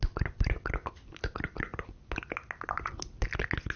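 ASMR mouth sounds close to the microphone: an irregular run of wet clicks and smacks from the tongue and lips, several a second.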